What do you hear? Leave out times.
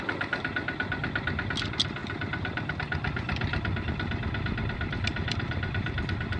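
Single-cylinder diesel engines of Kubota ZT155 two-wheel walking tractors running steadily under load as they haul trailers of rice sacks, with a fast, even chugging beat.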